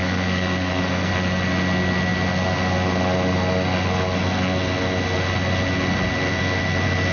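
Beech C90B King Air's Pratt & Whitney PT6A turboprop running steadily on the ground, a constant high turbine whine over a low propeller drone.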